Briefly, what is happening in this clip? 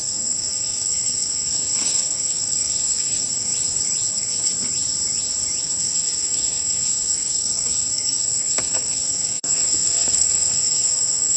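A chorus of forest insects giving one steady, high-pitched drone.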